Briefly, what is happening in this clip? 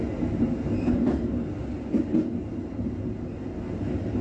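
Commuter train running along the track: a steady rumble of wheels on rail, with occasional sharp clicks as the wheels pass over rail joints.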